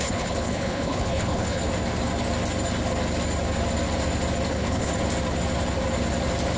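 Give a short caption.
Puffed rice stick extruder machine running steadily, its drive and screw making a continuous mechanical drone with a hum of several steady tones.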